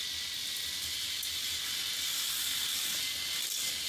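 K'nex roller coaster's small battery-powered motor whirring steadily with a thin whine as it drives the plastic chain lift, with a few sharp clicks and rattles from the car on the plastic track, the loudest about three and a half seconds in.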